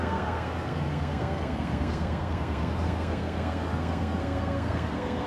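Steady low background rumble with a constant hum, even throughout and with no distinct impacts.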